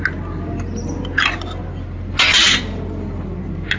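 Hard plastic clicks and clatter as a washing machine's plastic line filter housing and its wiring are handled and pulled loose, with a louder scrape about two and a half seconds in.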